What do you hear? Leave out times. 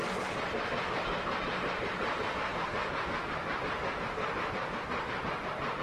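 Steam locomotive working hard with a train of coaches, its exhaust beating rapidly and evenly.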